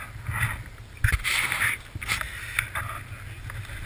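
Scuffing and rattling of mountain bikes and feet being moved over a stony trail, with a sharp knock a little over a second in followed by a short scrape.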